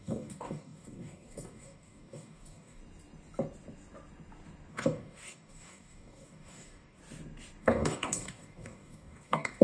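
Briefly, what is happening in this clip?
Wooden rolling pin rolling out chapati dough on a round wooden board, with irregular wooden knocks and clacks as the pin is rolled, lifted and set down.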